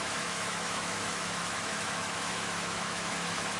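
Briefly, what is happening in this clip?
Pontoon boat under way: its motor running steadily with a constant low hum, under an even rush of wind and water.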